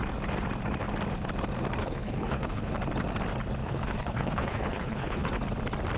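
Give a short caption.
Steady wind rush buffeting the microphone of a helmet camera on a moving touring motorcycle, with the motorcycle's engine running low underneath.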